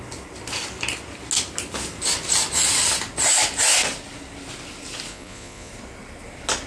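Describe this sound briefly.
Handling noises: scattered clicks and rubbing.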